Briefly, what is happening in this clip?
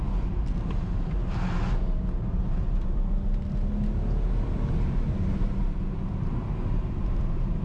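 A straight-piped BMW 335i's 3.0-litre twin-turbo straight-six drones steadily under way, over a dense rumble of road and tyre noise, with its pitch drifting only gently.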